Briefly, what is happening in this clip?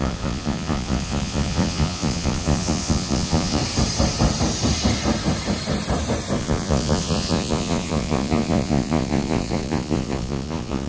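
Steam locomotive working, its exhaust beats coming fast and even over a hiss of steam.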